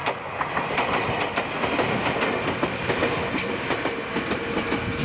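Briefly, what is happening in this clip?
An Ueda Electric Railway Bessho Line electric train running over a level crossing.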